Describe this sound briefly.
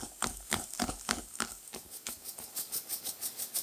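Flour and cocoa being stirred into thick cake batter in a glass bowl with a silicone whisk and a spatula, making faint, quick, even stirring strokes.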